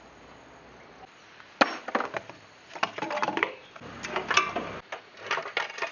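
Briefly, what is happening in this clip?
Clinks, knocks and rattles of tools and metal engine parts as a diesel generator set's engine is taken apart by hand.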